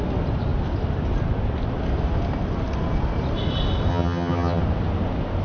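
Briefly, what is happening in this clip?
City street traffic: a steady wash of cars and motorcycles running along the road.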